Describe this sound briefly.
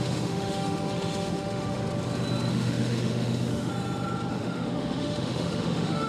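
Loaded coal train rolling by: loaded hopper cars clattering over the rails, under the steady drone of a mid-train diesel locomotive working in the consist.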